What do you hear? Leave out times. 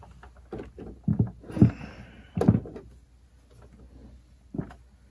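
Irregular knocks and thumps from handling a 1/8-scale RC truck on a plastic stand on a wooden bench.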